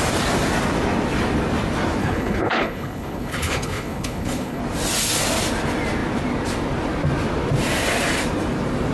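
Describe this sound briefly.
Hands rubbing and smoothing woven embroidered fabric flat onto a lid panel, with irregular rustling and scraping handling sounds and a few sharp knocks.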